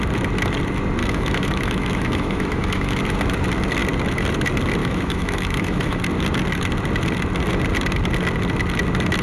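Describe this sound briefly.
Bajaj Pulsar NS200 motorcycle engine running steadily at cruising speed, mixed with loud, even wind and wet-road rush.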